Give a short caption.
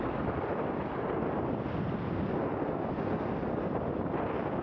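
Wind buffeting the microphone over the rush and splash of water along the hull of a Laser dinghy planing at about 10 knots. The noise is loud and steady.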